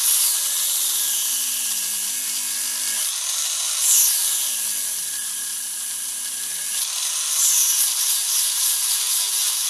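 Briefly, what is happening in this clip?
Electric wood carving machine (Tokyo Automac Handcraft Deluxe HCT-30S) switched on and run in rotary mode, its sander wheel grinding the face of a Japanese yew block.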